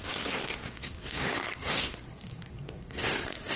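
Clear plastic packaging bag crinkling in several short bursts as a foam squishy toy is squeezed inside it.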